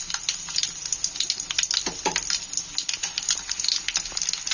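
Hot oil sizzling in a kadai, with a tadka of cumin, mustard seeds, garlic, dried red chillies, curry leaves and freshly added green chillies frying in it. Many quick pops and spits over a steady hiss.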